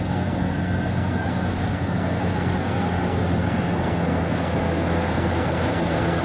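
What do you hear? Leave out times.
Crawler bulldozer's diesel engine running steadily under load.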